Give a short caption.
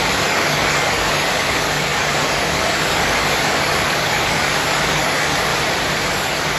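Heavy rain falling on a corrugated metal carport roof.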